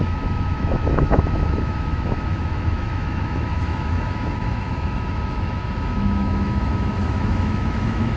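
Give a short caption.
Metronom double-deck regional train rolling past slowly: a steady rumble of wheels on rail.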